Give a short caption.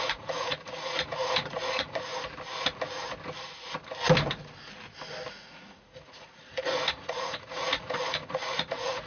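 Knife-edge cutting test rig worked by hand in cycles.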